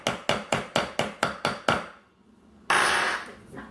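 A hammer striking a steel eyelet setter in quick, even taps, about four a second, setting a quarter-inch eyelet into leather over its seat on a granite slab; the taps stop about two seconds in. A short scraping noise follows about a second later.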